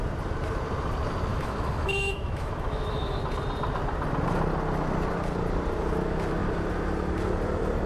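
Road traffic heard from a motorcycle riding through a city: steady engine and road noise, with a short vehicle horn toot about two seconds in.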